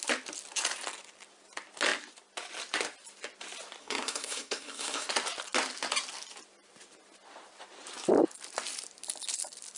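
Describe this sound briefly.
Plastic-wrapped packs of fireworks being handled: irregular crinkling and rustling of the cellophane packaging, with a few knocks as boxes are set down on a wooden table.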